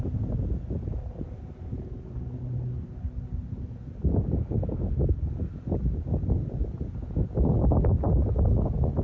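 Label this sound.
wind noise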